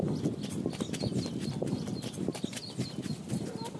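Irregular light taps and clicks over a low, steady rumble, with a few faint high chirps.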